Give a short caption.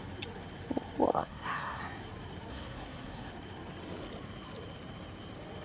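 Crickets trilling steadily at a high pitch, a continuous finely pulsing drone.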